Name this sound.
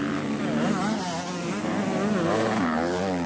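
dirt bike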